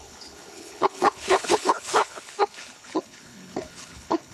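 Eastern lowland gorilla giving a quick run of about eight short, gruff grunts, then three more single grunts spaced out, over a steady forest background.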